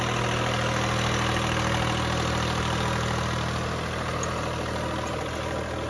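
Swaraj 855 tractor's three-cylinder diesel engine, its fuel pump tuned for extra horsepower, running at a steady speed. The sound eases slightly about three and a half seconds in.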